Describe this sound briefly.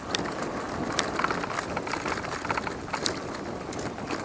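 Giant Talon 3 hardtail mountain bike riding over a dirt trail: steady tyre and wind noise with frequent sharp clicks and rattles from the bike.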